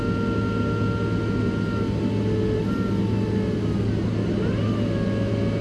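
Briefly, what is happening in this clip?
Cabin noise inside a Boeing 767-300ER on the ground before takeoff: a steady, loud low rumble of engines and airframe.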